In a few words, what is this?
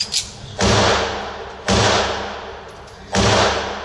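pistol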